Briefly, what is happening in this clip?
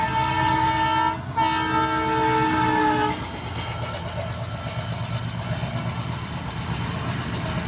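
WDM-3D diesel locomotive hauling a long parcel train, approaching and passing at speed. The engine's low rumble grows louder.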